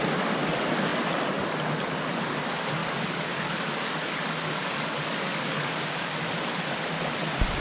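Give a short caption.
Rocky Creek's shallow water running over bare rock slabs at a cascade, a steady rushing hiss; the creek is running low.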